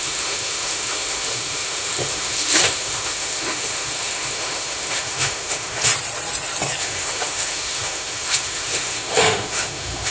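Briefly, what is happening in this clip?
Wooden spatula stirring chicken pieces and curry spice powder in a frying pan.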